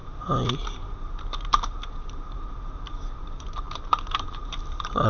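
Computer keyboard typing: scattered, irregular key clicks as a command line is typed and corrected.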